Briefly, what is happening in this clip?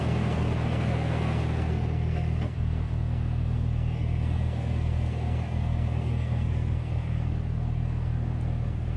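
Mercedes-Benz Antos 1833's 10.7-litre six-cylinder diesel running at low revs, a steady drone heard inside the cab.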